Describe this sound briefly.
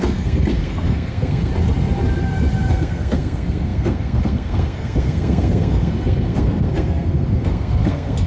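Locomotive-hauled passenger coaches rolling past close by: a steady rumble of wheels with clicks over the rail joints and occasional faint wheel squeal.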